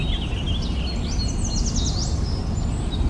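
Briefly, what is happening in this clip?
Small birds chirping and twittering in quick repeated notes, over a steady low background rumble of outdoor ambience.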